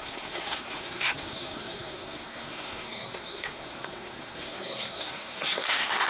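Forest ambience with a steady high-pitched insect drone and scattered small clicks; from about five and a half seconds in, loud rustling footsteps through leaf litter and undergrowth.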